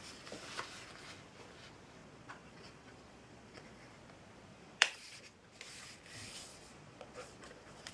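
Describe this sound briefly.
A sheet of paper being folded by hand on a tabletop: intermittent rustling and rubbing as fingers press and run along the creases.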